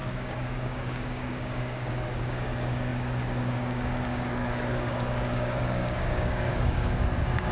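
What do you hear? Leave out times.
Outboard motor pushing a small pontoon floathouse across open river water, a steady drone that slowly grows louder as the boat comes past.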